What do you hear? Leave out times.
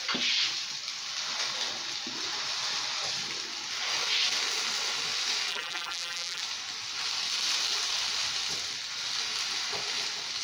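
Egg omelette with onion and tomato frying in a pan, a steady sizzle.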